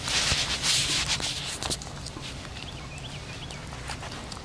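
Wire-haired dachshund chewing and crunching dry dirt: a gritty crackling with a few sharp clicks in the first two seconds, then softer, scattered ticks.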